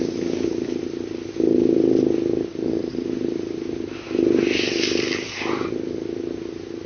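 Kitten purring close up, a low steady purr that swells and eases with each breath, about every one and a half seconds.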